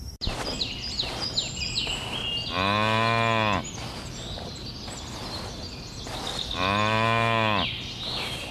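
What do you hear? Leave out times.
Cattle mooing.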